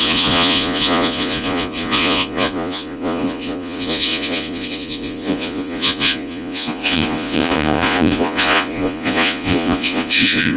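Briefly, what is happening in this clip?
Scattered metal clinks and taps as hands work the parts of a two-piece ATV rim, with a couple of louder knocks, over a steady low hum.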